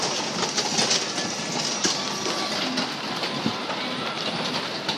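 Kiddie motorcycle ride spinning, its turntable rumbling and clattering steadily with scattered clicks.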